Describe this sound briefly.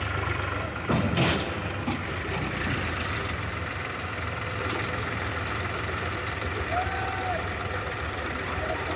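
Diesel tractor engines idling steadily beside a tipping trailer that has just dumped soil.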